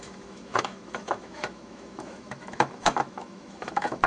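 Irregular clicks and light knocks from an old analogue clamp-on ammeter's rotary range switch being turned and its case being handled while it is powered up, busiest in the last second and a half.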